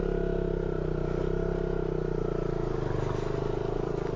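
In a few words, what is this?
motorcycle engine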